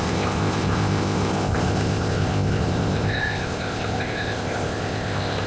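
Steady low rumble of vehicle engines on the street as a van drives past close by, with a single sharp knock about a second in and faint distant voices.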